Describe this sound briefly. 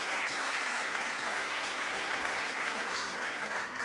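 Audience applauding, a dense crackle of many hands clapping at once.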